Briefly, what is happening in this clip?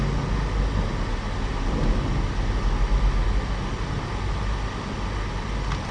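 Steady background hiss and low hum of the recording, with a few sparse clicks of computer keyboard keys being typed.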